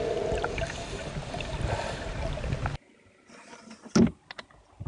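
Muffled underwater noise while a catamaran's hull is scrubbed with a hand scraper, cutting off about three seconds in. Near silence follows, broken by one short, loud, sharp sound about a second later and a fainter one near the end.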